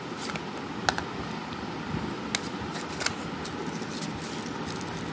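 A few sharp plastic clicks and taps as the earbud charging case and its black plastic packaging tray are handled, the loudest about a second in. Under them runs a steady low background rumble.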